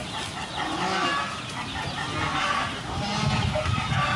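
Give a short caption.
Chickens clucking in a farmyard.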